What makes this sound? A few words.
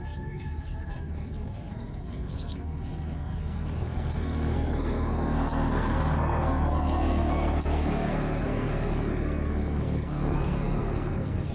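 bird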